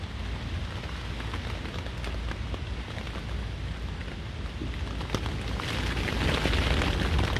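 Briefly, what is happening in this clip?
Rain pattering on a nylon tent fly, heard from inside the tent.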